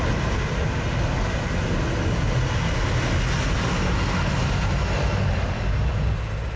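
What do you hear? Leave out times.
Boeing 737-800 airliner's jet engines running as it moves along the runway.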